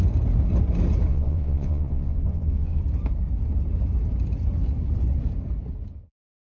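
Steady low road rumble of a moving vehicle heard from inside the cab, engine and tyres on the road, with a few faint rattles; it cuts off abruptly about six seconds in.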